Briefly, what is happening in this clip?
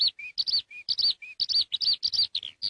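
Eurasian skylark singing: a long, rapid, unbroken stream of high chirps, trills and warbles.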